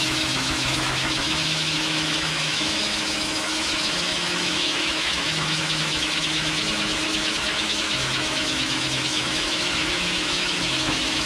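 High-velocity dog grooming dryer blowing a steady, loud rush of air through a dog's thick double coat to blast out loose undercoat.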